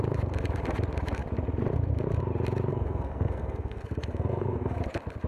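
Hero Honda CBZ Xtreme's single-cylinder four-stroke engine pulling in a low gear off-road, the throttle opening and easing off several times. Dry grass and twigs crackle and scrape against the bike throughout.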